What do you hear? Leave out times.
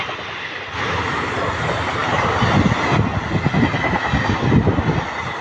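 Malda Town Express passenger train passing close by at speed: a loud rush of coaches with wheels clattering heavily on the rails.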